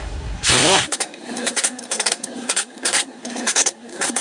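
Impact driver on its lowest setting snugging a crankcase cover's bolts down in a cross pattern. There is one short run with a rising whine just before a second in, then a string of quick clicking and rattling bursts as it moves from bolt to bolt.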